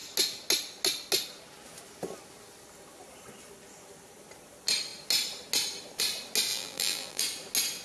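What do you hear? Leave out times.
Hatchet head hammering a steel rebar stake into the ground.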